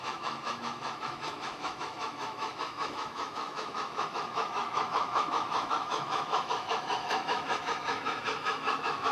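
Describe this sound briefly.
Sound-decoder steam chuffing from an SWD A4 sound file in a Hornby rebuilt W1 model locomotive, played through a bass-enhanced speaker.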